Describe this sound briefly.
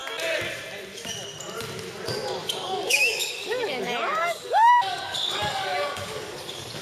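Basketball game play on a hardwood gym floor: sneakers squeaking in many short sharp chirps and a basketball bouncing, with voices around the court.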